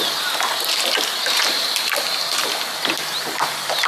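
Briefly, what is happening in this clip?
Light water lapping and small irregular knocks and clicks against a moored rowboat's hull, quiet throughout.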